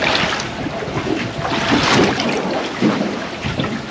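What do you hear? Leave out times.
Sea water slapping and lapping against the hull of a small boat, a few louder splashes among it, with wind on the microphone.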